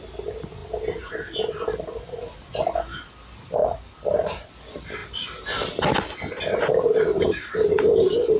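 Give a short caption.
A stomach grumbling in bubbly gurgles that come and go.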